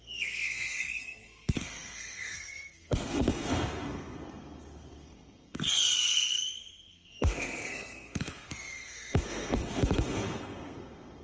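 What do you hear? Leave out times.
Consumer aerial fireworks going off in a series of sharp bangs as shots launch and burst.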